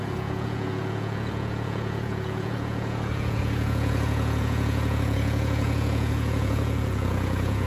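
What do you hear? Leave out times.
New Holland 3630 turbo tractor's diesel engine running steadily while pulling a 15-tine cultivator through the soil.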